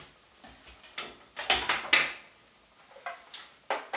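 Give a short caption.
Kitchen utensils being handled as an electric hand mixer and its metal beaters are got out: irregular clicks, knocks and clatters.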